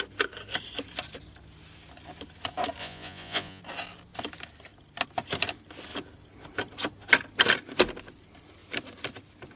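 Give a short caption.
Hard plastic shifter bezel and center console trim of a Toyota Corolla rattling, clicking and knocking as it is handled and worked back into place. A string of irregular sharp clicks.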